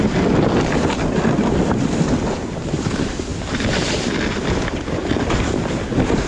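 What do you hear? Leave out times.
Loaded sled sliding fast down a snowy slope with a rider aboard: a steady hiss and scrape of snow under the sled, with snow spraying and wind buffeting the microphone. A few knocks and scrapes come first.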